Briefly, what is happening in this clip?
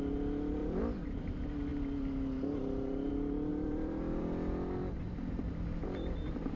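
Benelli 600i's inline-four engine running hard on the move.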